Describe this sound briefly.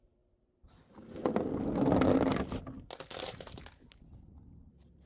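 Glass bottles breaking.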